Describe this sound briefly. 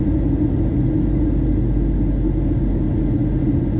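Steady cabin noise inside a Boeing 737-700 in descent: a low rumble of airflow and its CFM56-7B turbofan engines, with a faint high steady whine above it.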